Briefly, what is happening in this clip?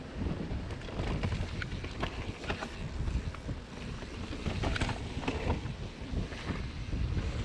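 Mountain bike descending a dirt singletrack: wind buffeting the microphone with a heavy rumble, tyres rolling over dirt and rocks, and the bike clattering over bumps.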